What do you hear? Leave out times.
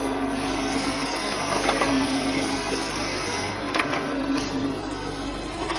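Carpet-cleaning extraction machine running steadily with a hum, its vacuum drawing through the hose as the cleaning wand works the carpet.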